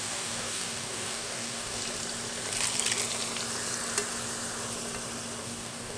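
Chopped green onions frying in hot oil, a steady sizzle. About two and a half seconds in it briefly grows louder and crackles as the hot oil and onions are poured from the skillet into a glass bowl, with a faint steady hum underneath.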